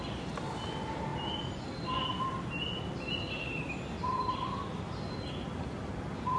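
Birds calling faintly in short, repeated chirps and whistles, some notes falling in pitch, over a steady outdoor background hiss.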